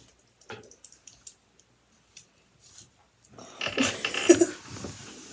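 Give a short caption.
A few faint handling clicks.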